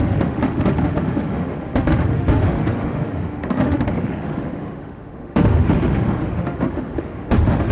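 Aerial fireworks bursting in quick succession: a dense run of cracks and bangs over a low rumble, easing off briefly about four and a half seconds in before loud bursts start again.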